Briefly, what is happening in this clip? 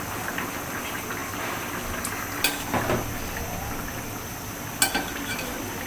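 Rita fish curry simmering in an aluminium karahi over a gas flame, a steady bubbling.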